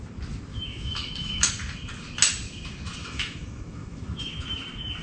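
Two sharp metallic clinks of hand tools working on an engine, about a second apart, over faint shop background. A thin steady high tone sounds for under a second near the start and again near the end.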